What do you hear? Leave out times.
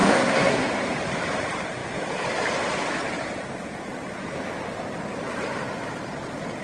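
Soft ocean waves breaking on a beach.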